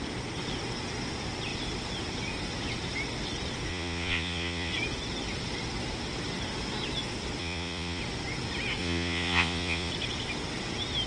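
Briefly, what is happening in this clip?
Open-air waterhole ambience.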